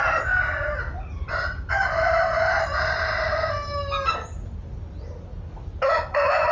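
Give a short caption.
Roosters crowing.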